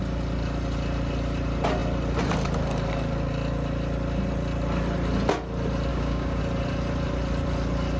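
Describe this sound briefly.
DR log splitter's small gas engine running steadily while hardwood rounds are split.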